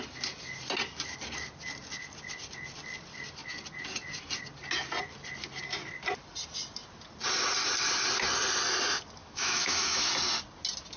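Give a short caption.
Aerosol cleaner sprayed through a straw nozzle onto an old steel radio chassis: several long hisses one after another.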